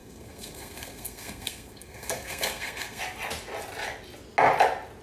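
A kitchen knife slicing through a raw whole chicken's leg joint on a plastic cutting board, with faint scraping and rustling. Near the end come two sharp knocks, under a second apart, as the knife strikes the board.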